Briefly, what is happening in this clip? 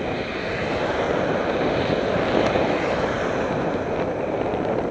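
Wind rushing over the action camera's microphone on a fast downhill run at about 43 mph, a steady rush that gets gradually louder.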